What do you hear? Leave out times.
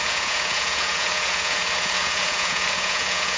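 Film projector running: a steady mechanical whirr with a fast, even clatter over hiss and a faint hum.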